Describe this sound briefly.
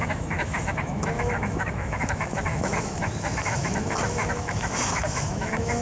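Waterbirds calling on and off, many short calls that rise and fall in pitch, over a steady low rumble with light clicks.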